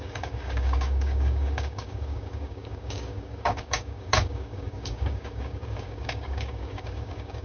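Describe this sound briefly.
Scattered clicks and light taps from a screwdriver undoing the small screws in the plastic case of a Toshiba Satellite C850 laptop.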